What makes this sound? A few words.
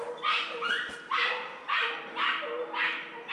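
dog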